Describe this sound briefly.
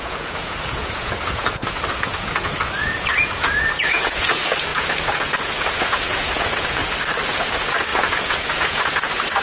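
Steady rain falling on a pine forest, a dense patter of drops on the branches and undergrowth. A few short bird chirps come through now and then.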